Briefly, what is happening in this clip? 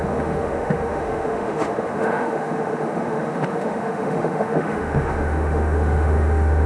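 1984 Ford LTD Crown Victoria's V8 running after being primed by hand with gasoline poured into its central fuel injection throttle body. It runs steadily.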